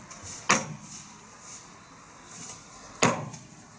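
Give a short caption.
Small steel camp hatchet splitting a short piece of firewood: a long series of sharp knocks as the blade bites into the wood and the wood, with the blade stuck in it, is struck down onto a concrete block.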